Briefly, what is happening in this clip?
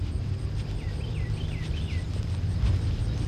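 Outdoor summer field ambience: insects chirring steadily with a rapid even pulse, over a low background rumble.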